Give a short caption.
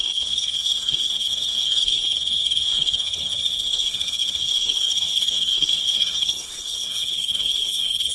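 Night chorus of crickets and other insects: a steady, shrill trill at several pitches.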